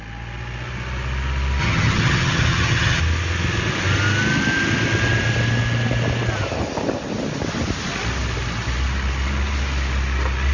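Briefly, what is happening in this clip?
OXE Diesel outboard engine running on a boat, its deep note stepping up and down in speed as the drive is shifted between neutral, forward and reverse, with wind and water rushing.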